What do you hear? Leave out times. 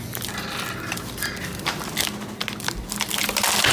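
Plastic bag of frozen fish fillets crinkling and crackling as it is handled.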